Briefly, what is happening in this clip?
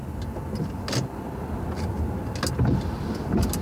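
Car cabin noise while driving: a steady low rumble of engine and tyres, with a few sharp clicks along the way.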